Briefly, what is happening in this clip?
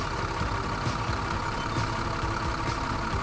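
Tractor engine running steadily.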